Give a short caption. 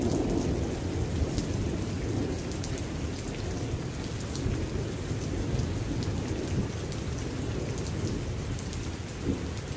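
Heavy rain pouring steadily with rolling thunder.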